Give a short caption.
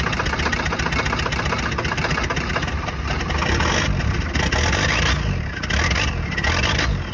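Old vehicle's engine running, revved up and down several times while its exhaust blows black smoke.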